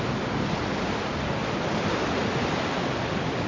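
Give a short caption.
Rough sea surf, waves breaking and churning steadily, with wind buffeting the microphone. A faint steady hum from the boat's outboard motors runs underneath.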